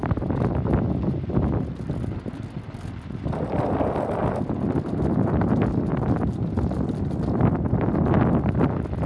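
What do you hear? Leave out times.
Strong wind buffeting the phone's microphone.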